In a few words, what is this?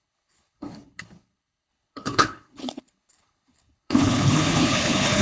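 blender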